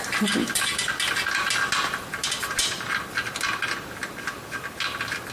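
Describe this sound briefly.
Irregular light metallic clicks and scraping from an oil drain plug being handled and threaded back into the oil pan by hand.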